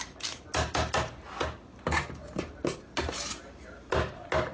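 About a dozen sharp, irregular metal clicks and taps: a small portion scoop knocking against a stainless steel mixing bowl and a metal muffin tin as banana muffin batter is scooped into the cups.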